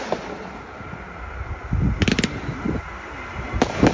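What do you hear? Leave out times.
Fireworks display.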